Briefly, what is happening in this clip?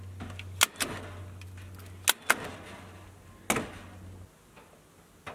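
A hammer driving a nail into pallet wood.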